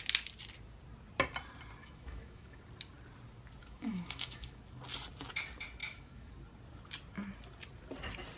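Boiled shellfish shells being cracked and broken apart: a series of sharp cracks and crunches with small clatter, loudest near the start and at about one and a half seconds, with more clusters in the middle and near the end.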